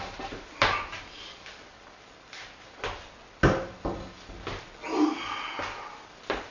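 Knocks and thumps of a long removed wooden post being lifted and handled, about half a dozen, the loudest about three and a half seconds in. A short scraping sound follows around five seconds in.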